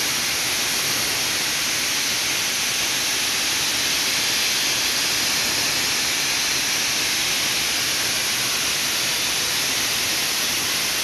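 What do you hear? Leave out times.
Sri Lanka Railways B2B class steam locomotive No. 213 standing in steam, its safety valves blowing off from the top of the boiler: a loud, steady hiss that does not change, the sign of a boiler at full working pressure.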